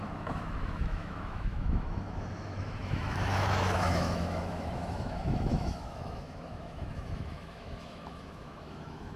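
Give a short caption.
Road traffic passing close by: motorcycles and a van go past one after another. Each one swells and fades, about five passes in all.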